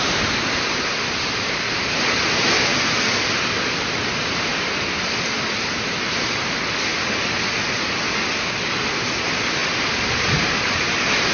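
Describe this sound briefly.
Typhoon wind and heavy rain: a steady loud rushing that swells several times with the gusts.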